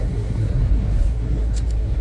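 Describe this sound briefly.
Steady low rumble of a car's engine and tyres heard from inside the cabin while driving.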